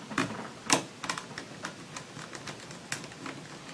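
Light, irregular clicks and taps of small plastic and metal parts being handled at the top of a laptop's screen frame during reassembly, the loudest tap about a second in.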